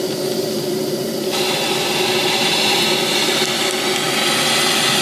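Small Southworth steam boiler feed pump running steadily. About a second in, a steady hiss starts as the boiler's drain valve is opened and hot, pressurised boiler water blows out through a hose, letting water out of an over-full boiler.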